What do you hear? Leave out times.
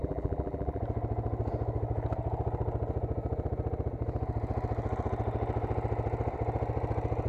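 Freshly rebuilt Suzuki DR-Z400's single-cylinder four-stroke engine running as the bike is ridden, its pitch rising and falling.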